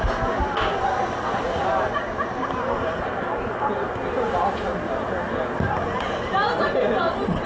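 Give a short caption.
Spectators' and players' voices chattering and calling out around a soccer pitch during play.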